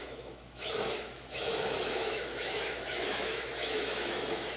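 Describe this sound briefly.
Radio-controlled drift cars sliding on a smooth concrete floor.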